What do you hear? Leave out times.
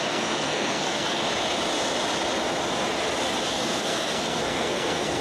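Jet airliner engines running on the runway, a steady rushing noise.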